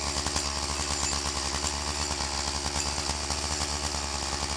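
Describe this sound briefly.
Chainsaw idling steadily, an even, fast-pulsing motor sound with no revving.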